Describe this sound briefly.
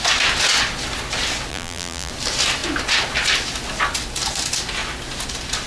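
Thin Bible pages being turned and rustled in a series of short, crisp bursts while the passage is looked up.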